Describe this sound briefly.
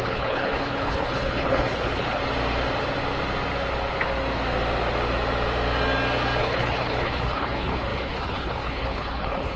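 Liebherr 914 wheeled excavator's diesel engine running steadily under hydraulic work.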